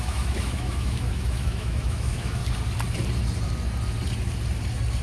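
Boat engine running with a steady low rumble under a wash of water and wind noise.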